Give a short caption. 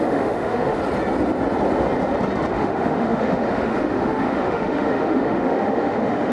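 Steam-hauled passenger train passing close by at speed, its coaches clattering over the rail joints.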